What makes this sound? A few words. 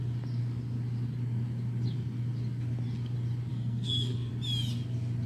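duck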